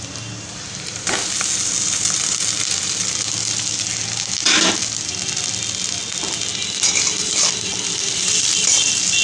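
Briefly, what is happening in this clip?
Rice, vegetables and egg sizzling in hot oil and ghee in a metal kadai while the rice is stirred in, with a few sharp scrapes and knocks of a utensil against the pan.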